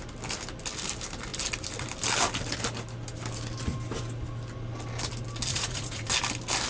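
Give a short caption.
Foil trading-card pack wrappers being torn open and crinkled, in irregular crackling bursts, over a steady low hum.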